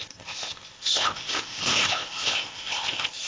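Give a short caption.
Irregular rustling and light clicks as dry grass, leaves and a wire-mesh cage rat trap are handled at close range.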